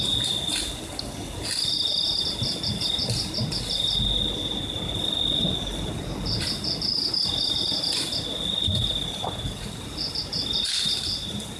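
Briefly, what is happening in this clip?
Night insects calling in chorus.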